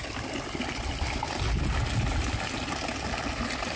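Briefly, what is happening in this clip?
Steady running, trickling water.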